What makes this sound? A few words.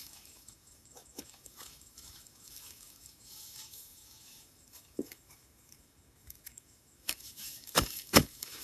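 digging tool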